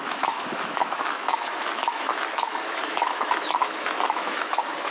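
Highland pony's hooves clip-clopping in a steady beat, about two sharp strikes a second with lighter ones in between.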